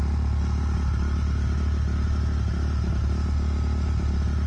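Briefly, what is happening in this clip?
Dirt bike engines idling steadily, the nearest a Kawasaki KDX220 two-stroke.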